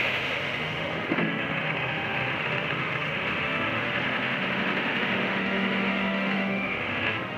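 Komatsu WB140-2N backhoe loader's diesel engine running steadily while the machine drives and lifts its front loader bucket.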